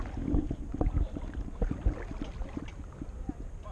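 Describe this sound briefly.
Shallow sea water sloshing and splashing close to the camera at the surface, with many small irregular splashes over a steady low rumble of water and wind.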